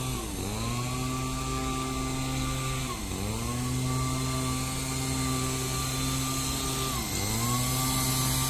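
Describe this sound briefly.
Esky Lama V4 coaxial RC helicopter's electric motors and rotors whining steadily.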